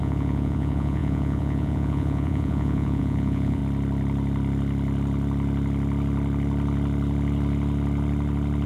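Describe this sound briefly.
BMW M3 G80's twin-turbo straight-six idling steadily through an R44 Performance exhaust, a deep even drone from the tailpipes.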